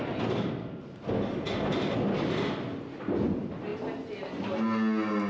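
Thuds and clangs from a cattle crush and metal handling gates.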